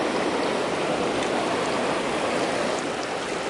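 Shallow river rapids flowing over rocks: a steady hiss of running water, a little quieter from about two and a half seconds in.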